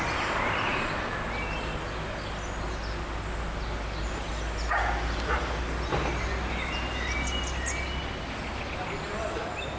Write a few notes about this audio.
atmosphere of the street 5th floor, barking dog, bells, Captation ZOOM H6